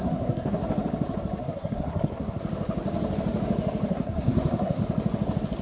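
Small boat's engine running steadily with a rapid, even putter.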